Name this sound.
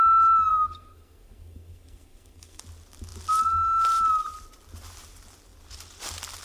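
dog whistle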